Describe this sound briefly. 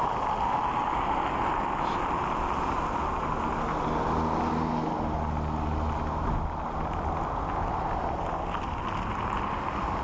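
Steady rush of air and tyre noise from a SpeedWay Mini 4 electric scooter riding along a city road among car traffic.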